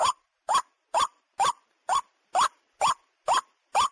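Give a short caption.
White-breasted waterhen calling.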